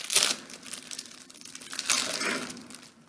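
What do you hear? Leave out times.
Individually wrapped cookie packet crinkling and tearing as it is opened by hand, in two bursts.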